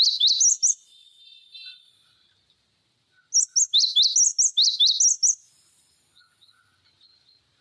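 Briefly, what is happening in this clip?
Cinereous tit (gelatik batu) singing in six bursts of rapid, repeated high down-slurred notes.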